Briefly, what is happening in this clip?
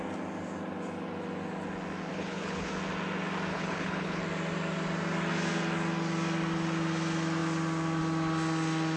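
Powered parachute engines and propellers droning steadily overhead.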